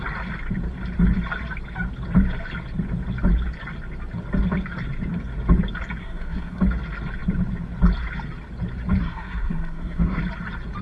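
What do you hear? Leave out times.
Water sloshing and laundry tumbling in an LG washing machine drum, recorded from inside the drum, with a steady low rumble and irregular knocks.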